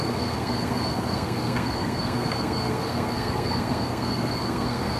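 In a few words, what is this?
cricket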